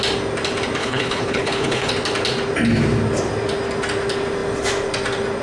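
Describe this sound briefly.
Scattered light clicking at a computer as a document is scrolled, over a steady hum.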